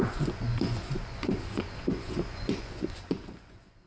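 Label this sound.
laminating roller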